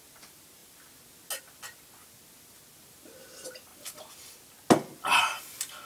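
A person gulping milk from a glass with a few faint swallowing clicks, then a sharp clink about four and a half seconds in as the glass is set down, followed by a short breathy exhale.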